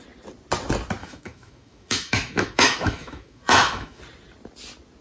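Plastic Blu-ray case being handled and closed: a series of sharp plastic clicks and snaps, the loudest about three and a half seconds in as the case snaps shut.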